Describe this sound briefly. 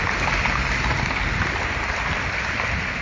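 Wind buffeting the phone's microphone with an uneven rumble, over a steady hiss of rain falling on wet asphalt.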